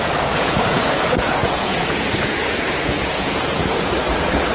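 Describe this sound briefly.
Small mountain stream running over rocks: a steady, even rush of water.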